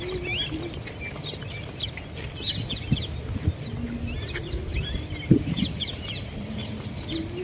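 Several small birds chirping in the trees, quick short chirps coming every second or so, over a steady low rumble.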